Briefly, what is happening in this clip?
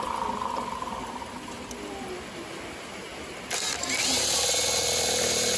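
Wood lathe motor running with a steady hum while sandpaper is held against the spinning bamboo workpiece.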